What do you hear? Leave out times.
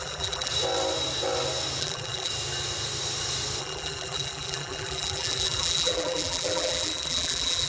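GE ET44AC and ES44AC diesel locomotives working slowly uphill under load, with a steady low engine rumble.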